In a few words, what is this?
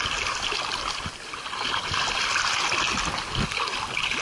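water splashing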